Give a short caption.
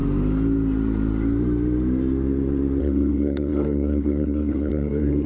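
Kawasaki Z900's inline-four engine, fitted with a loud aftermarket exhaust, running steadily under way.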